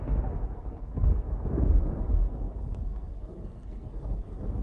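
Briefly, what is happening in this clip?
A roll of thunder over steady rain.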